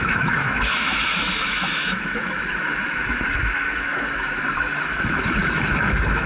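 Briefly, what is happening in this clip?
Scuba diver's regulator breathing underwater.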